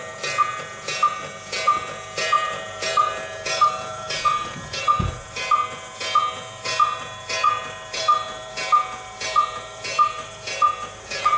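Cuckoo clock's cuckoo mechanism running on without stopping: a steady, even stroke about one and a half times a second, each with a short ring. The clock is faulty and keeps cuckooing until its weight runs down.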